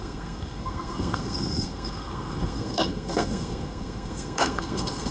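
Wooden T-puzzle pieces being slid about by hand on a tabletop mat, with a faint rustle throughout. Two quick clicks come about three seconds in as pieces knock together, and another follows about a second and a half later.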